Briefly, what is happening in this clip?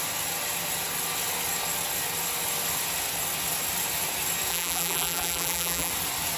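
Homemade band sawmill running, its steel band blade sawing lengthwise through a coconut-palm log with a steady, hissing cut.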